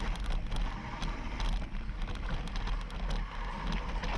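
Mountain bike rolling fast down a dirt trail: tyres on packed dirt and loose stones with frequent clicks and knocks as the bike rattles over bumps, over a steady low wind rumble on the microphone.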